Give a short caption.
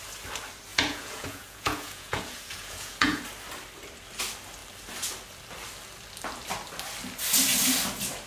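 A wooden spatula stirring and tossing spaghetti carbonara in a hot non-stick frying pan: irregular scrapes and taps against the pan over a light sizzle.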